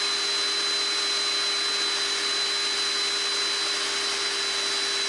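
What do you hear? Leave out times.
Hamilton Beach food processor running on high, churning sheep's-milk cream into butter.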